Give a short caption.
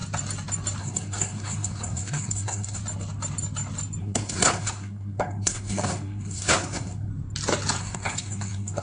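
Steel spoon stirring thick ragi cake batter in a stainless steel bowl: repeated wet scraping and clicks of the spoon against the metal sides, over a steady low hum.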